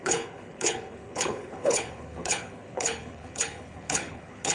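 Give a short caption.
Electric dough divider running.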